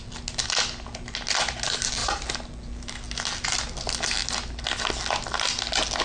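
Trading-card pack wrapper being torn open and crinkled by hand: a run of irregular sharp crackles, the loudest about half a second in.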